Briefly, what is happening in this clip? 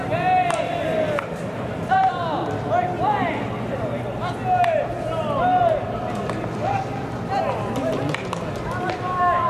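Baseball players shouting short, drawn-out calls to one another during infield fielding practice. Many high voices overlap, and each call rises and falls in pitch.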